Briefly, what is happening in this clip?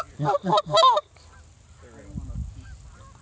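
Canada goose honks and clucks blown on handheld goose calls, loud and close.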